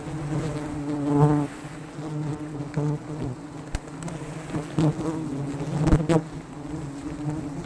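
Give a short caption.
Dense, steady buzzing of a wild honeybee colony clustered on an open comb on a branch. The buzz swells louder now and then, and a few sharp clicks break through.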